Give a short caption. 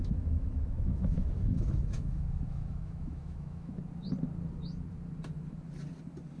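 Camera handling and movement noise as the camera is carried and pointed into the compartment.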